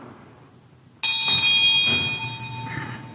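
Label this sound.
bell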